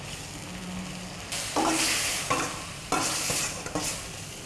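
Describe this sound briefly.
Chicken pieces in thick masala sizzling in a hot pan while a spatula stirs and turns them, the masala cooking down.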